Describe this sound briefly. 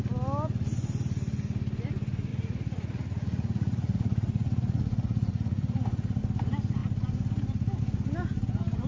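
Motor vehicle's engine running steadily, heard from inside the vehicle as it travels, with voices calling out briefly a few times.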